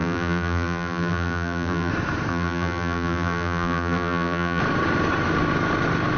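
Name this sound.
motorcycle engine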